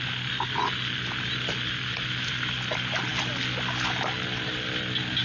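Frogs calling in a steady chorus over a continuous high hiss, with scattered splashes and squelches of hands groping in mud and shallow water. Near the end, a rapid pulsed call repeats several times a second.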